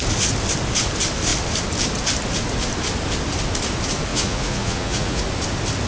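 Steady outdoor hiss picked up by a trail camera microphone, with scattered light ticks and patters in leaf litter a few times a second. The ticks are thickest in the first few seconds, thin out, then pick up again.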